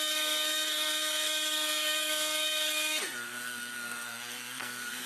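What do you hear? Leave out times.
Stihl MSA 220 battery chainsaw's electric motor whining up to speed and running steadily.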